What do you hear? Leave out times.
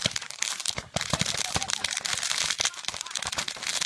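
Handheld fireworks going off.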